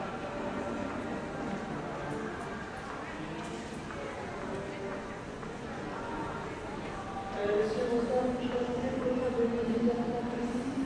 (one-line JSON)
{"title": "St Georges, Paris, France - Paris Saint-Lazare station", "date": "2016-07-20 18:00:00", "description": "A trip into the Paris Saint-Lazare station. There's an old piano in the station. Persons are using it and singing songs about Jesus.", "latitude": "48.88", "longitude": "2.33", "altitude": "46", "timezone": "Europe/Paris"}